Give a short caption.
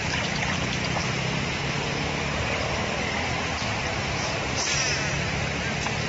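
Steady outdoor background noise with a low rumble.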